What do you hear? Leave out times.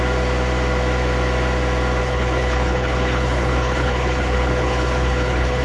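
John Deere 1025R compact tractor's three-cylinder diesel engine idling steadily.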